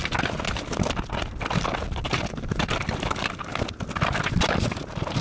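Nylon fabric and webbing rustling and scraping as a small pouch is strapped onto a MOLLE battle belt, with many small clicks and knocks; the loudest knock comes about four and a half seconds in.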